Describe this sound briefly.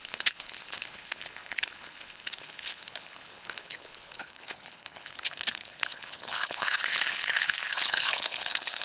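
Eggs frying in a pan over an open wood fire, with scattered crackles and pops.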